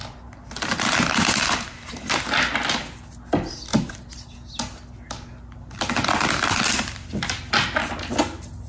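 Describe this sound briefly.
Tarot cards being shuffled by hand: about four bouts of rapid clicking and slapping card sounds, with short pauses between.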